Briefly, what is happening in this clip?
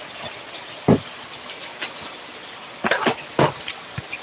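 A few scattered sharp clicks and knocks of dishes and utensils being handled over quiet room tone.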